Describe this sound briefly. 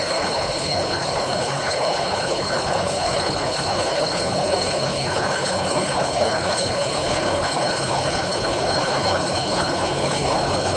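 Propeller aircraft engines running steadily, with a constant high whine over the engine noise.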